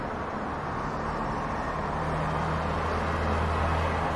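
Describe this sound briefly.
City street traffic: a steady wash of car and bus engines and tyre noise, with the low hum of idling or passing heavy vehicles coming and going.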